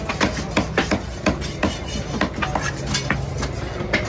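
Knife chopping red snapper into chunks on a wooden log chopping block: a quick, uneven run of sharp chops that spreads out after about two seconds.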